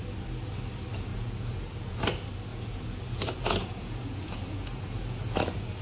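Steady low hum under about five short, sharp scrapes or knocks, as a knife cuts along the skin of a whole tuna on a plastic cutting board.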